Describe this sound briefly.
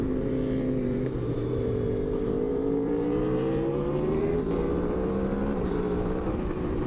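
Aprilia RSV4 Factory's V4 engine through a Yoshimura exhaust, heard from the rider's seat over wind rush.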